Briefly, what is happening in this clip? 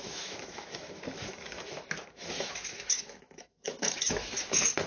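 Cardboard toy box being pulled open and unfolded by hand: rustling, scraping and tearing of the cardboard flaps in bursts with a few short pauses.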